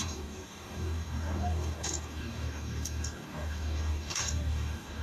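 A few faint, scattered clicks of a metal transfer tool against the latch needles of a chunky knitting machine as stitches are hung onto the needle hooks, the sharpest about four and a half seconds in, over a low steady hum.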